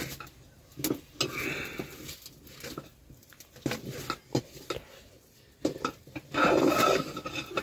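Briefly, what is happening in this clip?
Irregular clinks and clicks of metal objects knocking against each other, some sharp and loud, coming in quick clusters with short gaps.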